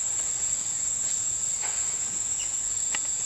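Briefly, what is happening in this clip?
Steady, high-pitched drone of forest insects.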